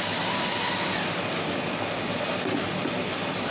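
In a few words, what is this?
DC motor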